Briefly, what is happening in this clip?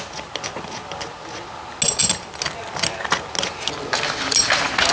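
Scattered small clicks and clinks of hands fitting wiring and seal parts around an aluminium ABS modulator unit.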